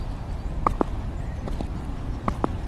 inside the pool, mariborski otok - with clogs ...
walking, dry leaf here and there, winds, two boys skating in smaller pool, birds
Kamnica, Slovenia, 1 April 2015